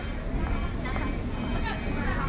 Fangbang Road, Shanghai - in the old district
Walk across the road in the old district, Binaural recording, Zoom H6+ Soundman OKM II
Shanghai, China, 29 November 2013, 16:45